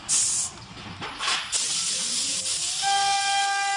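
CNC router spindle spinning up after two short bursts of hiss, its pitch rising, then running at speed with a steady high whine over hissing noise.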